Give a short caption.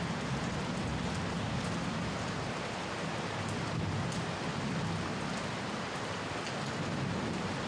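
Steady rain falling on foliage.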